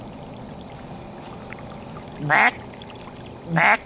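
Two loud, short duck quacks, about a second and a half apart.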